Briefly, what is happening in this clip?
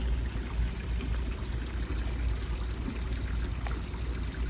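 Water lapping and trickling against the hull and dock, a steady flickering noise with a low rumble underneath.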